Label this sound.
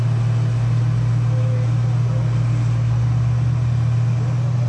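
vehicle engine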